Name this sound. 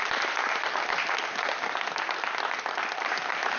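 crowd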